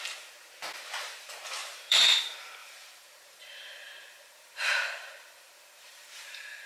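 Sneakers stepping and stomping on a hardwood floor during an aerobic home workout, with one loud sharp stomp about two seconds in and a few lighter steps, mixed with the exerciser's breathing.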